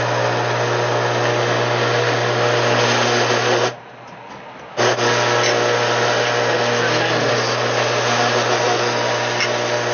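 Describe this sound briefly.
1950s Lionel culvert loader's electric motor and gears running with a steady hum and whir as its crane moves culvert pipes.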